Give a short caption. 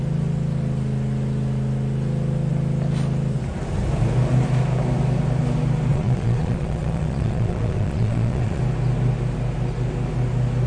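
A Jeep engine idling steadily.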